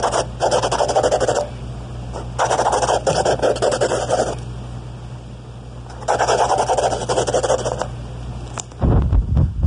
Sound effects > Other
Pen writing on a piece of paper.